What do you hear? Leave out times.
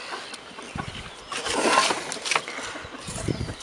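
Leafy greens rustling and the wooden slats of a rabbit hutch knocking as a hand pushes fresh branches in, in a few irregular bursts.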